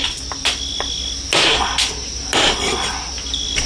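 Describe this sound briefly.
Heavy cleaver chopping yak ribs, meat and hard bone, on a thick wooden chopping block.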